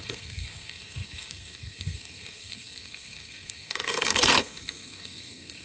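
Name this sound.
frying pan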